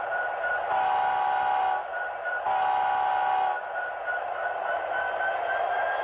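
Sound decoder of a Bachmann HO-scale SD70ACe model locomotive playing through its small onboard speaker: steady diesel engine sound with two long air-horn blasts, one about half a second in and one about two and a half seconds in. Near the end a tone starts rising as the locomotive begins to move.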